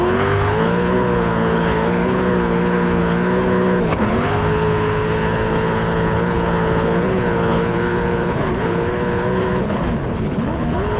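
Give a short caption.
Off-road race truck's engine running hard at racing speed, its pitch repeatedly climbing and dropping back as it accelerates and shifts gears.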